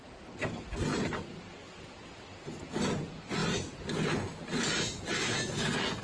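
Steel rebar scraping and grating against concrete block as it is worked back and forth by hand: a series of short scraping strokes, a couple at first and a louder run of about six in the second half.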